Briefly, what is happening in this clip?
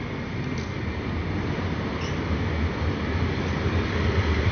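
Low-floor street tram approaching and passing close by.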